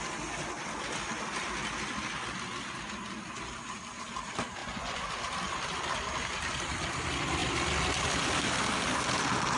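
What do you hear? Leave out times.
A motorised Lego train running on plastic track.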